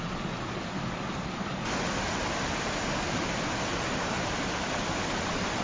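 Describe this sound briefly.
Rushing water of a rocky woodland stream cascading in small waterfalls.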